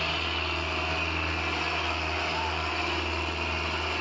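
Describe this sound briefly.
Tractor engine running loud and steady.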